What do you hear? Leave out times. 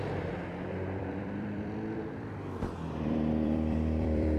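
Car engines on a road: a modified Citroën C1 hatchback driving off.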